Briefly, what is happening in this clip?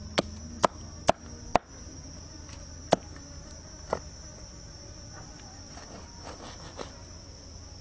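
Steady, high-pitched insect chorus.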